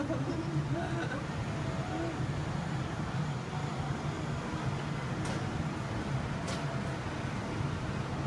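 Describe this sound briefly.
Steady low rumble of background noise with faint voices.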